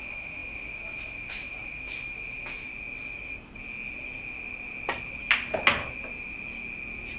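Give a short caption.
Pool balls clicking on a nine-ball table.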